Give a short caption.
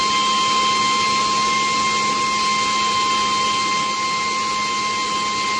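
Belt file sander running against an air-cooled VW intake valve spun in a drill press, grinding a backcut into the valve: a steady high whine over hiss.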